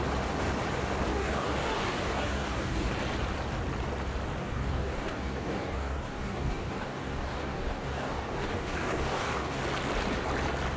大窟澳, Gongliao District - Rocks and waves
Rocks and waves, Very hot weather
Zoom H6 Ms+ Rode NT4